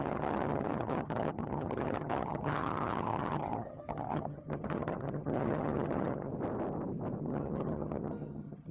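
Wind buffeting the microphone in loud, irregular gusts, easing a little about three and a half seconds in.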